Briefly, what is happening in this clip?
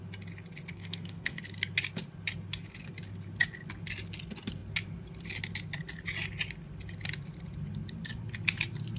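A snap-off craft knife blade shaving and cutting dry bar soap: repeated crisp, crunchy scraping strokes as flakes and chunks break off.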